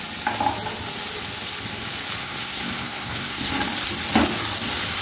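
Diced vegetables (potato, carrot, onion, beetroot) frying in hot mustard oil in a kadai: a steady sizzle, with a spatula stirring through them and one knock against the pan about four seconds in.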